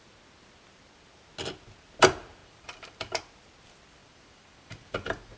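Scattered sharp metal clicks and knocks from a Honda Cub-type engine's aluminium crankcase half being pressed down over the gearbox shafts. The loudest knock comes about two seconds in, followed by a quick run of light ticks, with another few knocks near the end.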